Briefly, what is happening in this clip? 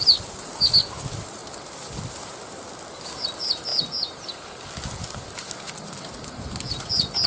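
Footsteps crunching through dry grass, with rustling as he works low at the net, while small finches give short high chirps in quick runs of three or four.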